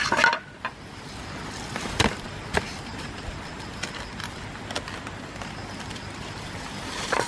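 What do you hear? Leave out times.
Large knife chopping at a vine stem: a series of sharp separate strikes.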